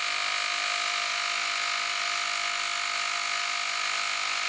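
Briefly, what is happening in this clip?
JM-8817 cordless handheld tire inflator running steadily while pumping up a car tire, heard as a faint, even hum with a high whine.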